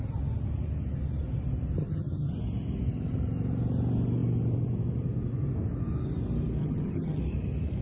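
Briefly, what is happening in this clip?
A steady stream of motorcycles riding past one after another. Their engines rise in pitch as each accelerates away, and the sound swells several times as bikes pass close.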